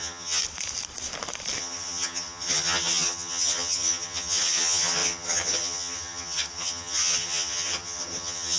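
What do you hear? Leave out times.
Digging in forest soil and leaf litter: a run of scraping, crunching strokes.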